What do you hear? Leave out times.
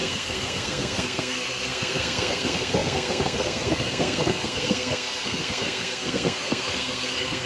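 Homemade table fan driven by a 775 DC motor, running at high speed on 12 volts: a steady motor hum and whine under a rush of moving air that swells and dips unevenly.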